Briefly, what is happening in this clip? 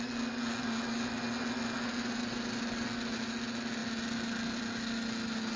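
Quadcopter's brushless motors and propellers whining steadily in flight, heard through the onboard keychain camera.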